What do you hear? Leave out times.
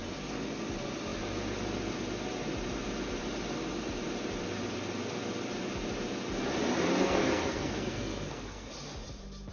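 1989 Austin Mini 30's standard 998cc A-series four-cylinder engine, with its standard exhaust, heard from the front of the car. It idles and is revved in short blips.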